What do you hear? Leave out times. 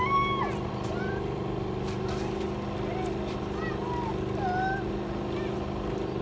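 A steady mechanical hum of vehicles on an urban road, with several fixed tones over a low rumble.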